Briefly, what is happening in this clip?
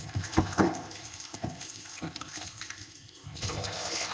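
Water running and splashing as dirty canister-filter sponges are washed by hand.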